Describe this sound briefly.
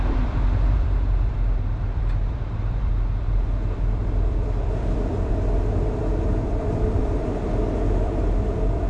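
Chevrolet Silverado 6500 plow truck's diesel engine running as it backs up.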